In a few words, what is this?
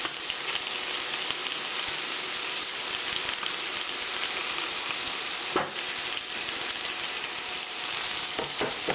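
sizzling meat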